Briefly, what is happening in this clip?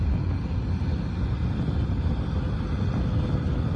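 Kubota M6040SU tractor's diesel engine running under load while it drags a disc harrow through a flooded, muddy paddy. It gets steadily louder as the tractor draws nearer.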